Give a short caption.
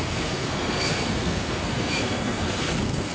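Freight train's autorack cars rolling past close by: a steady rumble of steel wheels on the rails.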